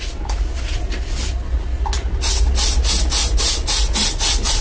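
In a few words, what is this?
spray bottle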